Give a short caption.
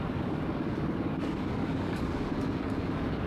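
Mil Mi-17 helicopter flying low on approach: steady rotor and twin-turboshaft engine noise.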